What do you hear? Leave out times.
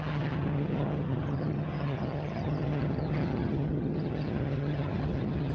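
Boeing 787-9 airliner arriving to land.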